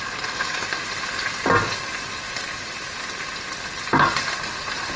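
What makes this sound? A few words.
frying bacon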